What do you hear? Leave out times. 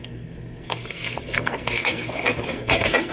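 Paper rustling and crinkling as a large magazine sheet is lifted, held up and swung back down, in two bouts of quick rustles with a quieter pause in between.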